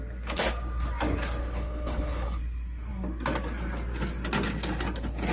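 DVD player ejecting its disc: the tray mechanism whirs faintly and clicks, with a sharp click about two-thirds of half a second in and a quick run of clicks near the end.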